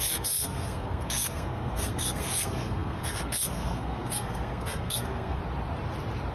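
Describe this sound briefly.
Felt-tip marker drawing on paper: short, irregular scratchy strokes as an outline is drawn, over a low steady hum.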